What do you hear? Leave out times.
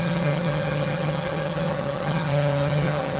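Shop vacuum running steadily as dust extraction for a sander working on the car's paint: a constant whine, with a lower hum that breaks off briefly a few times as the sander is worked.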